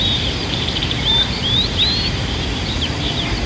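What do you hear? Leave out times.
A chorus of small wild birds chirping and trilling in many quick, short, high calls, over a steady low background rumble and a faint steady high hum.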